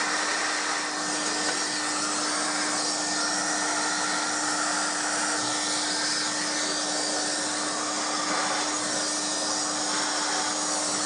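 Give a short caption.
Vacuum cleaner running steadily, its plastic nozzle sucking dust from inside a desktop PC case.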